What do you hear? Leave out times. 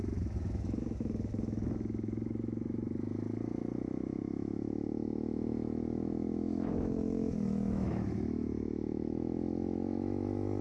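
Small single-cylinder four-stroke pit bike engine running under way, its pitch rising and falling with the throttle.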